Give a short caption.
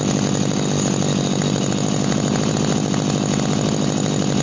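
Tanaka SUM 328 SE II backpack brush cutter's two-stroke engine idling.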